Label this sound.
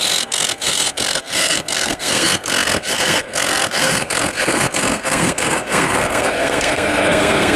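wood lathe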